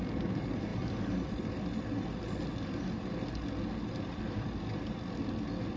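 Steady rush of wind and road noise on a bicycle-mounted camera's microphone while riding, strongest in the low end.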